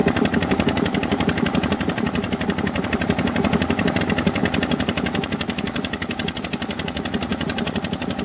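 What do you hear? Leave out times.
A small engine driving a sand-suction pump runs steadily with a fast, even chugging. Wet sand slurry rushes out of the pipe into a dump truck bed and water pours off the truck.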